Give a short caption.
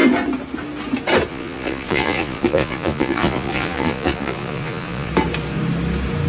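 Metal pots, pressure cookers and kettles being handled, knocking and clinking against each other and the counter in scattered strikes.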